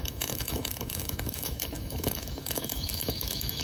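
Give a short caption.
Dry conifer-twig kindling catching fire.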